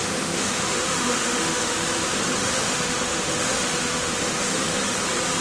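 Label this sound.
honeybee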